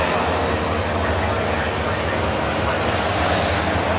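Citroen 2CV race cars' air-cooled flat-twin engines running on track, heard as a steady drone under a hiss of outdoor noise.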